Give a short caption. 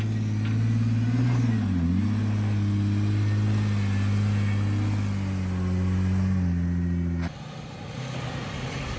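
Jeep Wrangler JK Rubicon's V6 engine pulling steadily as it crawls up a dirt trail.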